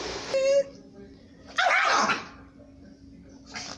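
Small dog guarding its food, snarling and barking: a short high yelp about half a second in, then a loud harsh bark falling in pitch about two seconds in, and a brief huff near the end.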